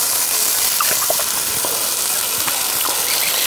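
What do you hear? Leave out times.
Churrascos (thin beef steaks) sizzling as they fry: a steady, even hiss with a few faint ticks.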